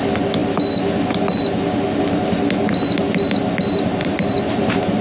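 Control panel of a 12-volt portable chest fridge beeping as its buttons are pressed: about half a dozen short high beeps mixed with button clicks, while the panel is unlocked and its mode and temperature settings are changed. A steady low hum runs underneath.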